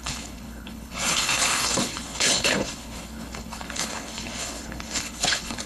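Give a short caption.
Rustling and crinkling as a tightly sealed package is handled and worked open.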